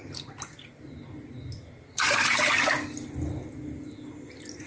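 Water poured from a glass bowl into a pan of sugar for sugar syrup, a short splashing pour of under a second about two seconds in.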